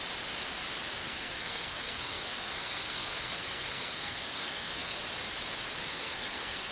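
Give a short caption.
CNC plasma torch cutting brass sheet.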